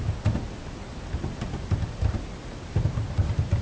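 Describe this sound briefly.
Typing on a computer keyboard.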